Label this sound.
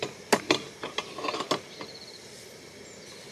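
plastic bag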